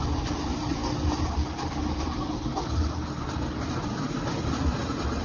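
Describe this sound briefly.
Large industrial washing machine running on its rinse, the drum turning with a steady mechanical rumble, a faint hum and light, fairly regular clicking.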